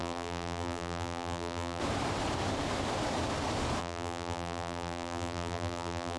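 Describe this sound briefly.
Waterfall: falling water makes a steady, unbroken rush with a deep rumble under it.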